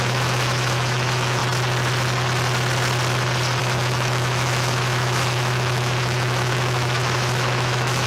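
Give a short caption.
Combine harvester's diesel engine and unloading auger running steadily as it unloads wheat into a semi's grain trailer, a constant heavy drone with a strong low hum.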